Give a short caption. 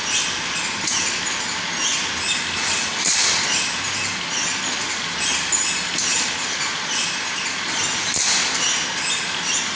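Industrial stick ice cream (ice candy) machine running: a steady mechanical clatter from its conveyor and drive.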